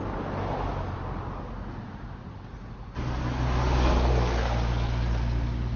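A motor vehicle's engine running close by, with road traffic noise. About two and a half seconds in, the sound jumps suddenly louder and the low engine drone gets stronger.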